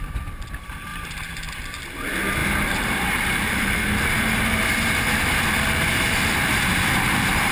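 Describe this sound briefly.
Jet ski running across choppy water.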